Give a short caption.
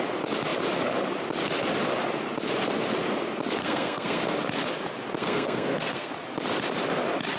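A 96-shot firework battery (cake) firing shot after shot in quick succession: a dense string of launch thumps and bangs.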